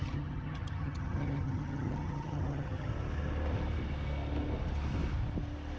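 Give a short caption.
A small fishing boat's motor running steadily with a deep, even hum, under the rush of wind and choppy water along the hull; a few light knocks of gear being handled on deck.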